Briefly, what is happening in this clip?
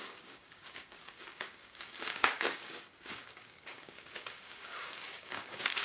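Plastic bubble wrap crinkling and crackling irregularly in short sharp clicks as it is handled and cut open with a knife.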